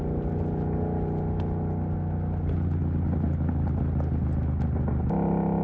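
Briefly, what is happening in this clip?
Yamaha MT-07 parallel-twin with the dB killer removed from its exhaust, pulling hard with its pitch rising.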